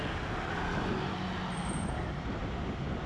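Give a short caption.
Busy street traffic, with motorcycle and car engines running close by and a steady rumble.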